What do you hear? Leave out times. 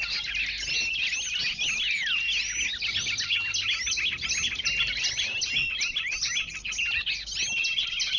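Bird-lure recording of small songbirds: many rapid, high chirps and trills crowding over one another without pause.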